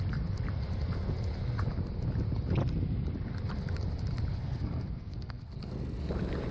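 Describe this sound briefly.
Wind buffeting a motorcycle-mounted action camera's microphone while riding, with the motorcycle's engine faintly heard underneath, its pitch rising and falling with the throttle.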